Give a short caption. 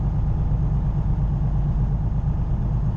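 Freightliner Cascadia semi-truck's diesel engine running as the truck drives, heard from inside the cab: a loud, steady low rumble.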